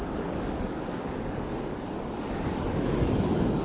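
Small surf breaking and washing up a sand beach, a steady rushing wash that swells louder about three seconds in, with wind buffeting the microphone.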